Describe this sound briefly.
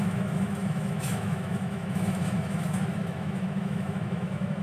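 Steady low rumble in a kitchen, with a few faint light clicks of utensils.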